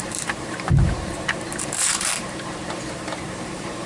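Hands handling a short strip of Velcro against fabric at a sewing machine: light scattered clicks and rustles, a soft thump about a second in, and a brief rasp about two seconds in.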